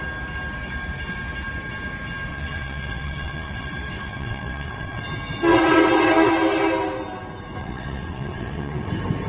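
Caltrain diesel locomotive approaching, its rumble building, and sounding its horn in two loud long blasts, the second longer. It passes close by at the end.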